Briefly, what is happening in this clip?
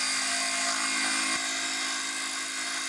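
A few light metallic clicks from a hex key tightening the vise-jaw screws.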